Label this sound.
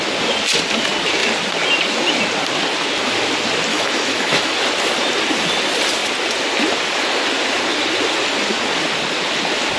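water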